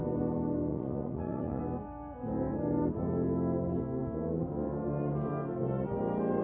neoscenes: Anzac Day Salvation Army Band
Sydney NSW, Australia